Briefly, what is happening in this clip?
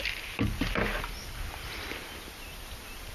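Sharp knocks and clicks of handling in a small boat while a landed pike is unhooked.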